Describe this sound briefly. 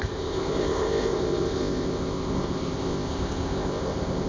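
Mini excavator's diesel engine running under load as the upper structure swings and the boom and loader bucket move, with whining tones that swell and fade as the hydraulics work.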